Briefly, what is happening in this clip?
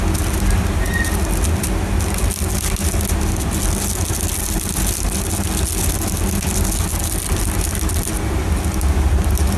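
Budgerigar chewing and tearing at a bundle of dried grass and rope fibres on its perch: faint, dry crackles and ticks in irregular clusters.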